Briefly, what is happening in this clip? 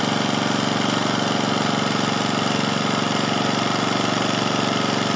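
A small engine running steadily at a constant speed.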